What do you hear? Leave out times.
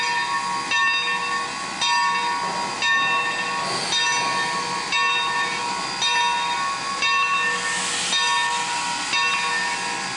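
Steam locomotive No. 30, a 2-8-2 Mikado, hissing steam.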